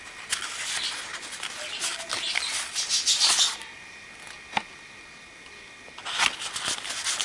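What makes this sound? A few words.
paper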